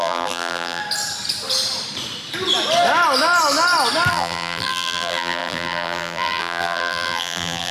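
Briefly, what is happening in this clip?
Basketball bouncing on the court floor as it is dribbled and played, under spectators' and players' voices and shouts that carry on without a break.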